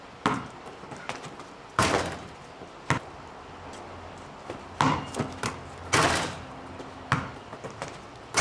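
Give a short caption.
A basketball bouncing on a concrete court in irregular thuds, with a few louder slams against the hoop's rim and backboard as it is dunked.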